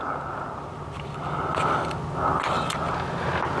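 Half-inch click-type torque wrench set to 75 foot-pounds on a lower shock bolt: several sharp metallic clicks in the second half, the wrench signalling that the set torque has been reached. A faint steady hum runs underneath.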